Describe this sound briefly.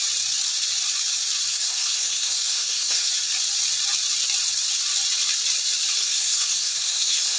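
Beef and steamed eggplant pieces sizzling steadily in oil in a nonstick wok as they sear.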